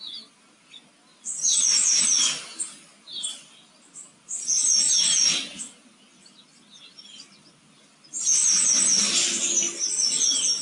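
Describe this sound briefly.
Small birds chirping in four short bursts of quick, high notes, with faint single chirps between them.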